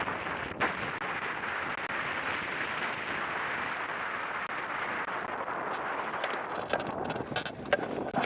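Steady rush of water along the hull of an A-class catamaran sailing upwind, mixed with wind buffeting the boat-mounted camera's microphone. There is a sharp knock about a second in, then a run of knocks and rattles over the last two seconds as the boat turns through a tack.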